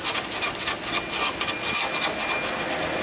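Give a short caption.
Metal putty knife scraping stripper-softened paint off a rusty steel plate in quick repeated strokes, a rasping scrape on each pass.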